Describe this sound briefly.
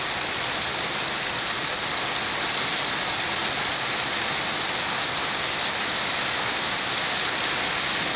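Rain falling steadily on the roofs, an even hiss with scattered ticks of single drops close by.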